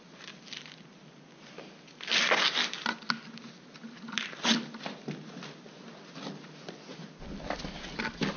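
Shoes scuffing and crunching on loose stone rubble and clothing rustling as people clamber down into a cramped cellar, with a few sharp knocks. The loudest scramble comes about two seconds in.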